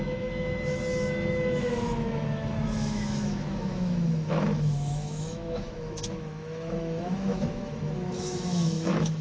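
Cat 926M wheel loader's diesel engine running under load while it plows, its pitch dropping about one and a half seconds in and climbing again near the end. Three short sharp noises come about four and a half seconds apart.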